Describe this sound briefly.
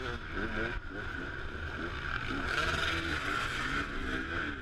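KTM enduro motorcycle engine revving up and down repeatedly under load on a muddy hill climb, with other dirt bike engines running close by.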